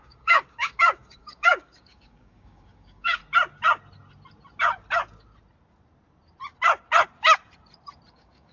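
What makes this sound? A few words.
dog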